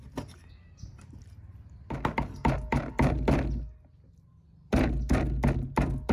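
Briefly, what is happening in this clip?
Meat cleaver chopping raw pork on a thick wooden chopping board, mincing it into ground pork.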